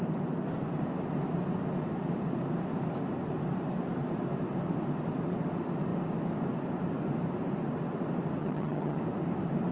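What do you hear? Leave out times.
Steady roar of airflow and engines inside an airplane cabin in flight, even and unchanging throughout.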